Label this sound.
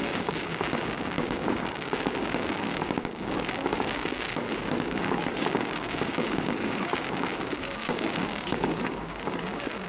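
fireworks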